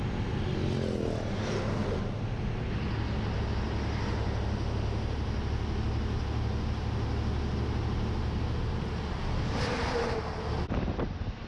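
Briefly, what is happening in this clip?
Truck engine droning steadily, heard from inside the cab while driving on the highway, with a few brief swells as vehicles pass.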